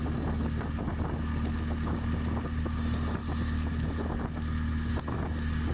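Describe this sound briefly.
Steady drone of a moving vehicle's engine and road noise, with wind rushing over the microphone.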